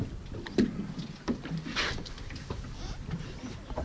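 Wind and water noise on an open boat, a steady low rumble, with a few light knocks on the fibreglass deck and a brief rush of noise about two seconds in while a tautog is handled on the deck.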